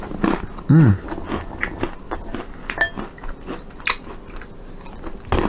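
Mouth crunching and chewing Hershey's cookies 'n' creme dipped pretzels: a run of crisp, irregular crunches.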